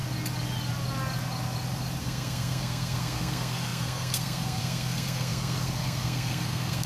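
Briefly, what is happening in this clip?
A steady low engine hum, with faint short chirps and a few scattered clicks over it.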